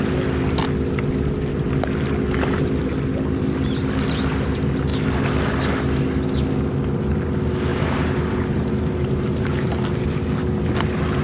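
Ship's machinery humming steadily, a low drone made of several steady tones. A few short, high chirps come in the middle, along with some faint clicks.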